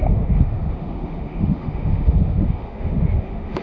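Wind buffeting the microphone, a low, uneven rumble that rises and falls.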